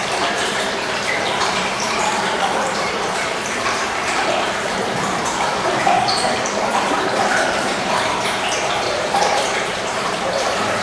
Esch-sur-Alzette, Luxembourg - Mine ambience
Water quietly flowing in a lost and abandoned tunnel in the Cockerill mine. Abiance of this place is very solitary.